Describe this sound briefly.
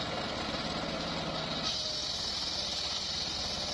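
Homemade circular sawmill ripping a log into boards: the big circular blade whines high as it runs through the wood, over the steady drone of the drive engine.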